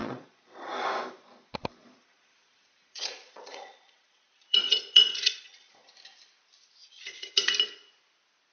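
Glass storage jar and its glass lid clinking while small paper sachets are dropped in and handled. There is a series of separate taps, light rustles and clinks, some with a short glassy ring, and the loudest come about four and a half seconds in and near the end.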